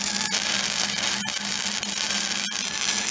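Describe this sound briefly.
Wire-feed welder crackling as a steel rod is welded onto a steel toolbox bracket.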